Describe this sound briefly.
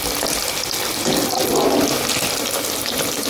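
Breaded chicken-and-potato bread rolls deep-frying in hot oil over a low flame: a steady crackling sizzle of many small pops, while a slotted spatula moves them in the oil.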